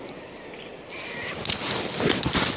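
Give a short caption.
A 60-degree wedge striking a golf ball out of the rough.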